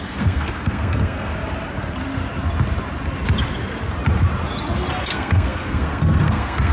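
Basketballs bouncing on a hardwood gym floor: irregular low thuds from several balls, with a few short high squeaks about four and a half seconds in.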